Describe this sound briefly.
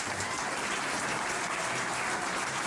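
Audience applauding steadily.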